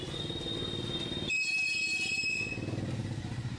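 Smoke tape being peeled off a motorcycle fuel tank, squealing high as it comes away from the gummy adhesive: first one squeal, then a lower one with a sharper edge from about one and a half seconds in, ending around two and a half seconds in. An engine runs steadily underneath.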